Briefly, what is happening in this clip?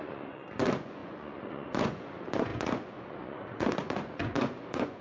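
Aerial firework shells bursting in the sky, about fourteen sharp bangs at irregular intervals, some in quick pairs.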